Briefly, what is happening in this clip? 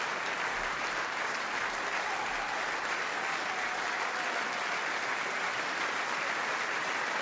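Sustained applause from a large concert-hall audience, a dense even clapping with a few short high whistles cutting through now and then.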